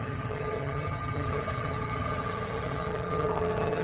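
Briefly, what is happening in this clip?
Cat skid steer's diesel engine running as the loader drives with a load on its forks.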